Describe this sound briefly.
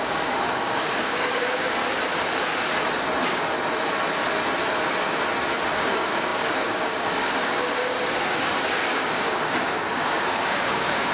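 Flatbed UV printer running.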